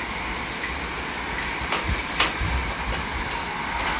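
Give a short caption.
Songbirds chirping and trilling in short bursts over a steady hiss of rain, with a few low rumbles of wind on the microphone.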